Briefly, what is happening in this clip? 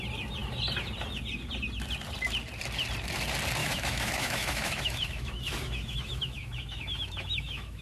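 A flock of young chickens cheeping without pause, many short high peeps overlapping.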